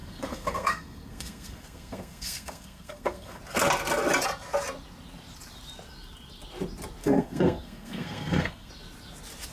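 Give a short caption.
Hand tools working on a Briggs & Stratton 3 HP engine as it is being dismantled: scattered clicks of a socket ratchet and clinks of a wrench and metal parts.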